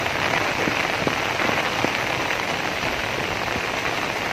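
Steady rain falling, an even hiss with a few separate drops ticking now and then.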